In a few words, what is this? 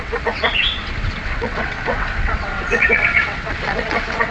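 animal calls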